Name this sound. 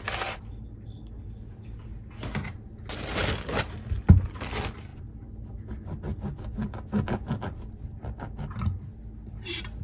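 salt grinder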